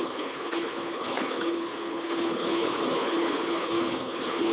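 Steady machine hum with a pulsing tone running throughout, with a few light metallic clicks as a hand tool works the hose clamp.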